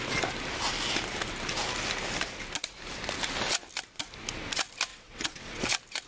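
Airsoft guns firing: after about three seconds of steady rustling noise, a string of sharp single pops comes at uneven spacing, roughly one every half second.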